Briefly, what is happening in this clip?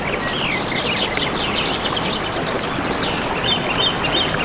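A river running steadily, with many birds chirping and singing over it throughout.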